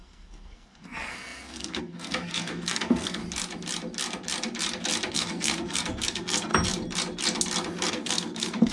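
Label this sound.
chain and sprocket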